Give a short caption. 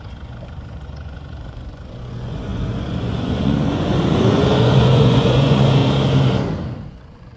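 Off-road 4x4's engine idling.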